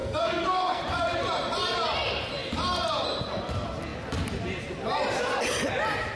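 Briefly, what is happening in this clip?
Basketball bouncing on a hardwood gym floor, with players and spectators shouting indistinctly, echoing in a large gym.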